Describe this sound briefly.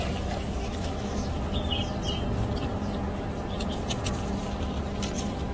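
Honeybees buzzing around open hives in a steady low hum, with scattered light clicks and taps.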